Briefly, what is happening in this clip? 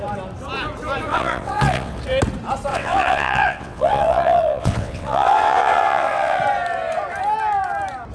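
Volleyball play: several sharp smacks of the ball being hit, spaced irregularly through the rallies, among players' shouted calls and cheers.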